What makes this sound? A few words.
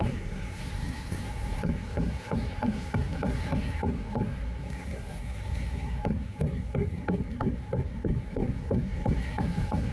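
cleaver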